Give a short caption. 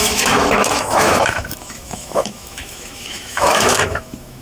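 Screws being undone with a screwdriver on the metal housing of an LED floodlight, and its thin aluminium reflector being handled and lifted out. Irregular metallic clicks, scrapes and rattles.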